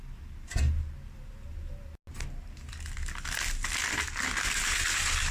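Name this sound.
plastic wrapper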